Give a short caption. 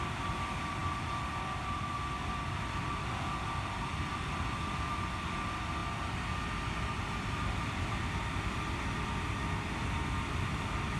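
Rolls-Royce Trent 895 turbofan on a Boeing 777 running steadily during a high-power ground engine run: a loud, even jet rush with a fan whine that slowly falls in pitch.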